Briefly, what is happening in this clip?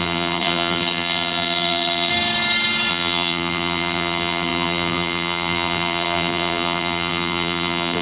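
CNC router spindle with a small end mill milling a brass plate: a steady whine.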